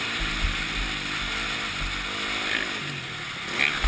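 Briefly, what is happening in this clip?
Four-stroke KTM motocross bike engine at full race pace, revving up and dropping back again and again as the rider accelerates, shifts and backs off through the corners, with knocks from the bike over the rough track.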